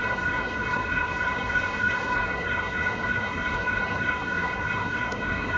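Railroad crossing warning bell ringing steadily, about three strokes a second, with a clear ringing tone: the crossing signals are still activated by the train standing on the crossing.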